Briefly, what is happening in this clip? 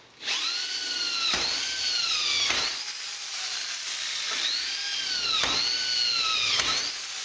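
Handheld power drill run in several squeezes of the trigger, its whine rising and falling in pitch with each one.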